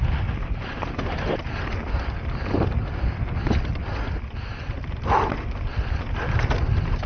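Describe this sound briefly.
Wind buffeting the microphone of a camera on an e-bike descending fast, a heavy low noise throughout, with frequent short clicks and knocks from the bike rattling over rough trail.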